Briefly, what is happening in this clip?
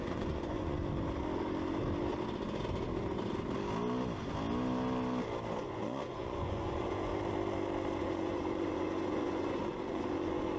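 Dirt bike engine with a Rekluse automatic clutch, running continuously while riding a dirt trail.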